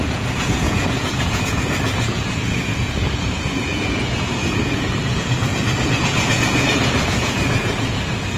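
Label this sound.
freight train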